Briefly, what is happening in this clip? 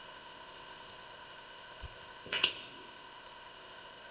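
Plums being cut with a small knife and put into a stainless steel colander: a few faint clicks and soft knocks.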